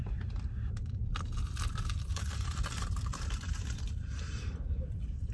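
Crisp crunching and crackling of biting and chewing into a fried, breaded corn dog, a rapid patter of small cracks that thins out near the end, over a low steady hum.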